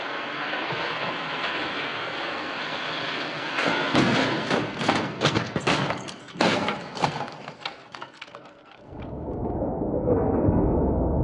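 Volvo XC90 roll-over crash test: a steady rushing noise as the SUV comes up to speed. About four seconds in comes a rapid string of heavy bangs and crunches, with glass and debris, as the body slams into the ground and tumbles over. Near the end the sound gives way to a low steady rumble.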